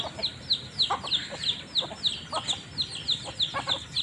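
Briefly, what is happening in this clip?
A flock of young chickens peeping continuously while they feed.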